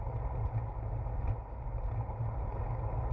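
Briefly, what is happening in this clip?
Wind buffeting and road rumble on a handlebar-mounted action camera on a moving bicycle, a loud steady rush, with frequent small clicks and knocks from bumps in the concrete path.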